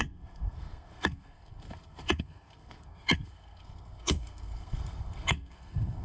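Sledgehammer striking hard rock: seven sharp blows about a second apart, each with a short ringing clank.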